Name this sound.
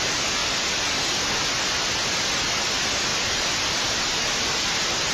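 static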